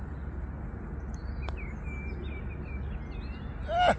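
A single sharp click of a putter striking a golf ball about one and a half seconds in, over a steady low rumble of wind on the microphone and small birds chirping. Near the end comes a short, louder exclamation from a person's voice.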